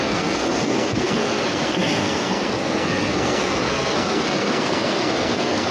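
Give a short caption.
Steady rush of river water.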